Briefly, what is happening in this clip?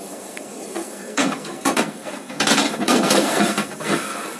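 Metal baking tray clattering and scraping as it is slid onto the oven's rails, a run of sharp knocks.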